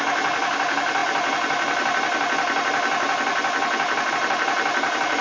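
Nomad 2 portable high-pressure air compressor running steadily with its fan on, its pump charging a PCP air rifle. It makes a fast, even pulsing drone, on a par with a vacuum cleaner.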